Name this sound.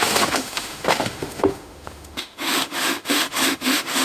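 bow saw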